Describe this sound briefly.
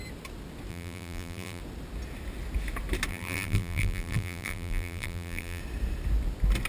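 Scattered clicks, knocks and rattles as the canopy frame of a Turner T40 light aircraft is handled and swung open, over a steady low rumble.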